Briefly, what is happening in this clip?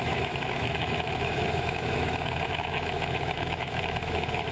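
Piper PA-18 Super Cub floatplane's piston engine and propeller at takeoff power, a steady drone as the plane runs off the water and climbs. Wind rushes over the microphone mounted outside on the float.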